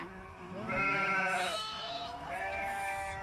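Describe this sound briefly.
A large herd of goats bleating, many calls overlapping one another.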